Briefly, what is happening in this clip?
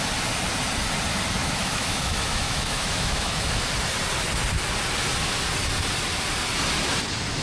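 Steady wash of ocean surf, with wind gusting across the microphone as an uneven low rumble.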